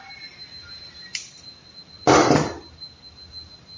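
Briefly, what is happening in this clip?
Handling noises from small workshop tools being picked up and set down.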